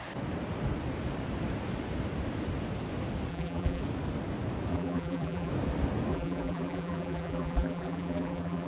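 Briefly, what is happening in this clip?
Caspian Sea surf breaking and washing up a shallow beach in a steady rush, with gusts of wind buffeting the microphone in low rumbles.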